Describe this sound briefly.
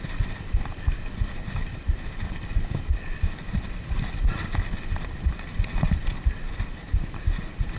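Wind rumbling on the microphone of a camera carried on a bicycle ridden in a race, with frequent low thumps and knocks from the ride.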